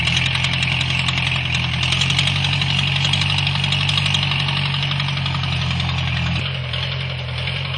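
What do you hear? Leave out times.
Case bulldozer's diesel engine running steadily, its loudness and tone changing abruptly a few times.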